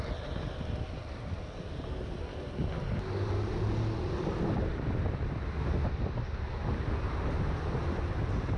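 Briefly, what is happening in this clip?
Wind buffeting the microphone during a Onewheel XR ride: a loud, steady low rumble of rushing air.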